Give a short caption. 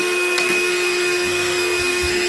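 Black+Decker POWERSERIES PRO cordless vacuum running at a steady high whine while its hose nozzle vacuums dust off a wet/dry vac's cloth filter. It starts abruptly.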